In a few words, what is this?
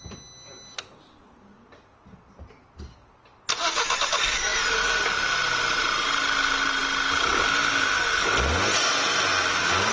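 car engine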